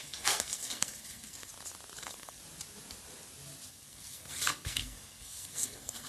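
Yu-Gi-Oh! trading cards being slid one by one off a handheld stack: faint papery slides and light taps a second or so apart, with a louder slide about four and a half seconds in.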